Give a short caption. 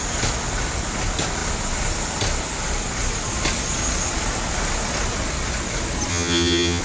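Road traffic in a standstill jam: a steady low rumble of many idling and creeping vehicle engines.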